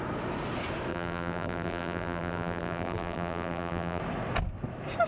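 Steady running noise of a parked car, heard from inside the cabin, with one short sharp click near the end.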